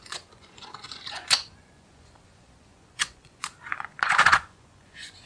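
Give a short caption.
Small magnetic balls (neodymium magnet spheres) snapping together with sharp, separate clicks as they are set in place.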